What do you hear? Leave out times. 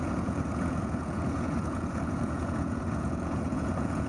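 Two P-51 Mustangs' V-12 piston engines idling together on the ground, propellers turning, a steady deep rumble with no change in speed.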